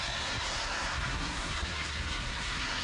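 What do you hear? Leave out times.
Steady background noise, a low rumble with a hiss above it, running evenly throughout.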